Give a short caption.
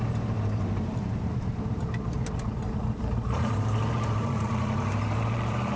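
Stock 1965 Corvette coupe's 327 cubic-inch, 350 hp small-block V8, heard from inside the cabin on the move.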